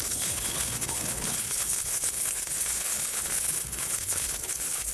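Stick-welding arc crackling and sizzling steadily as it burns a sparkler's wire core, used as the electrode, onto old steel rods.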